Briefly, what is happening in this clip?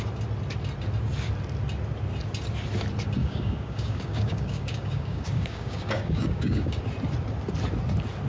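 Outdoor ambience: a steady low rumble of road traffic, with a few faint bird calls and occasional light knocks.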